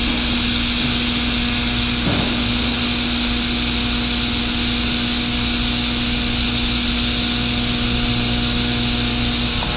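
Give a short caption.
TIG welding on stainless steel pipe: a steady hiss with a buzzing hum.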